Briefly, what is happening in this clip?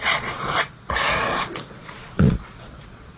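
Paper card pieces being handled on a tabletop.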